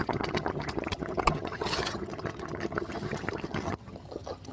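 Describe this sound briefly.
Curry simmering and bubbling around whole chickens in a pot, with the scrape and clicks of a metal utensil lifting them out.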